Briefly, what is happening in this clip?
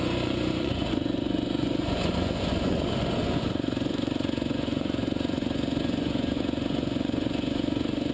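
Off-road motorcycle engine running hard while riding a dirt trail, heard from on board the bike.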